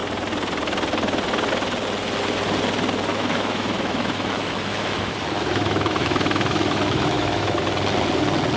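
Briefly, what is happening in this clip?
Bell UH-1Y Venom helicopter hovering close overhead: a steady, loud rush of rotor and turbine noise.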